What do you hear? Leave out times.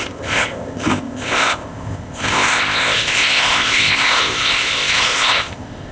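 Handheld battery milk frother whirring with its coil whisk in almond milk in a glass mug, whipping it to foam. It runs in several stretches with short breaks as the whisk moves through the milk.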